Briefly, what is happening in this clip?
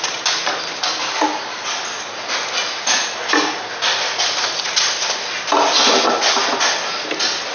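Steel C-channel knocking and clinking against a homemade steel bench vise as it is set into the jaws.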